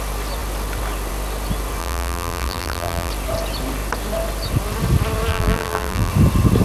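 Honeybees buzzing while foraging on blossom, a faint hum, with scattered short high chirps. A sharp click comes about halfway through, and a cluster of low thumps follows in the second half.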